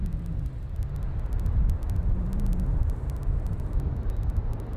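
Low, steady rumble of a distant jet airliner's engines as it rolls along the runway.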